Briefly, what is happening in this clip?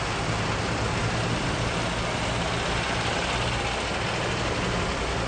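A motor vehicle engine idling steadily, a low even hum over a constant wash of background noise.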